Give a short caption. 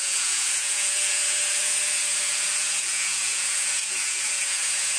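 Corded angle grinder with an abrasive disc running steadily, grinding rust off a small steel anvil: a constant motor whine over a dense, hissing grinding noise.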